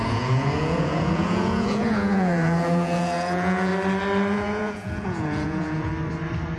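Race car engine accelerating hard down the strip, its pitch climbing and then dropping at upshifts about one and a half seconds in and again about four and a half seconds in, after which it holds a steady note.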